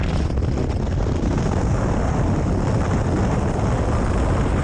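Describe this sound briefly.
Small single-engine high-wing plane's piston engine running on the ground, a steady low drone under the rush of propeller wash buffeting the microphone.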